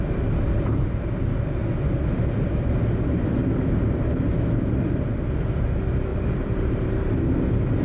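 Steady road and engine noise heard inside a car driving on a highway, a low, even rumble.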